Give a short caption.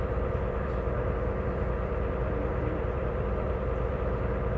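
Steady drone of a machine running at constant speed, an even hum with no knocks or changes.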